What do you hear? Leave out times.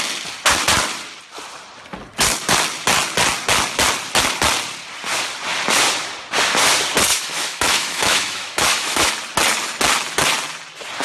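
Pistol shots in a USPSA stage run.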